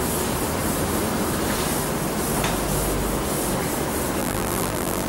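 Chalkboard eraser wiping chalk off a chalkboard in quick, repeated back-and-forth strokes: a steady rubbing hiss.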